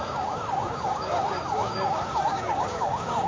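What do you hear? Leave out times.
Sirens sounding continuously: a rapid yelping warble, with a slower wail that rises and falls over it now and then, against the general noise of a large crowd.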